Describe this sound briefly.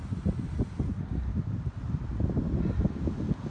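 Wind buffeting the microphone of a camera carried on a moving bicycle: a loud, gusting low rush that rises and falls unevenly throughout.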